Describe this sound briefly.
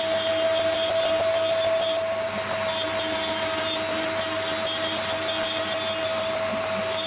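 Euro-Makers Aureus 3X hobby CNC router's spindle running with a steady high whine over a rushing hiss.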